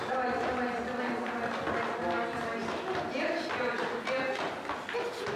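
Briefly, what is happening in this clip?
Young children's voices mixed with the quick patter of small feet running on a wooden floor, the sound echoing in a large hall.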